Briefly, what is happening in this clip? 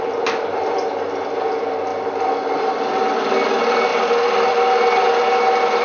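Portable reverse-osmosis desalination unit's high-pressure pump running steadily with a motor hum.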